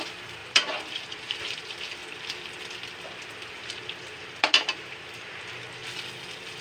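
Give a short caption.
Sliced hotdogs and ground pork sizzling in a wok, stirred with a metal ladle that scrapes and clinks against the pan at irregular moments.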